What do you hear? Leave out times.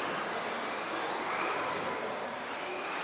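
Several electric RC off-road cars racing together, their motors whining in overlapping tones that rise and fall in pitch as they accelerate and brake around the track.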